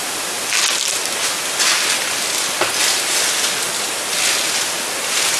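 Soft rustling and handling noises, a few at a time, from a person moving about at the work table, over a steady background hiss. There is a small tap about two and a half seconds in.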